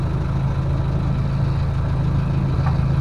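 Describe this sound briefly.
Boat engine idling with a steady low hum.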